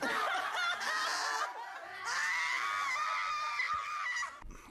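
A young man's high-pitched laughter, wavering up and down for about four seconds with a short break in the middle.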